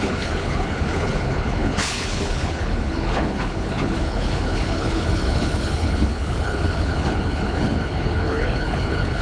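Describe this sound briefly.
Four EMD GP38 and GP40 diesel locomotives running light with no cars, passing close by.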